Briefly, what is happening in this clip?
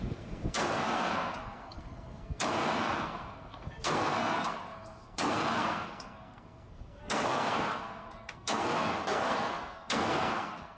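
A 9 mm Springfield Armory Hellcat pistol firing a long string of shots on an indoor range. The first few shots are spaced out.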